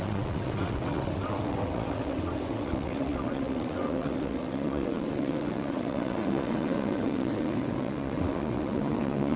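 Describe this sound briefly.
A field of winged sprint cars' V8 engines running together at low speed as they roll around a dirt oval before a start, a steady, loud engine drone.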